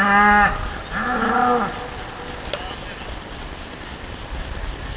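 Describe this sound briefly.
Cattle mooing.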